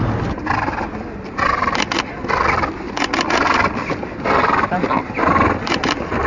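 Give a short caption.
Racehorses walking, hooves clip-clopping on a path in small clusters of sharp knocks, with voices around them.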